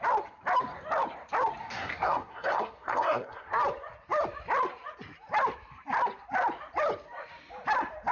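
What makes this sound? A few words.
dog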